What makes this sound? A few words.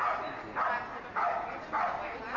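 dog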